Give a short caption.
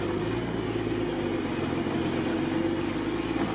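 Truck engine running steadily under load while towing a drowned, dead-engined UAZ jeep out through deep water.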